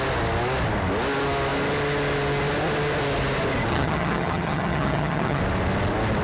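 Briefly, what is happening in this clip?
Dirt bike engine heard close up from the bike as it is ridden around a dirt track, revving up and dropping back over and over as the rider opens and closes the throttle through the turns, with wind rushing over the microphone.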